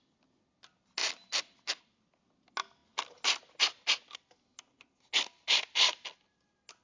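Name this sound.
impact driver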